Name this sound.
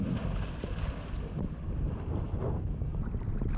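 water splash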